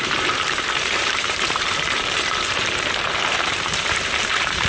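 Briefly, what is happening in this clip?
Chicken leg pieces deep-frying in a kadai of hot oil: a steady, crackling sizzle.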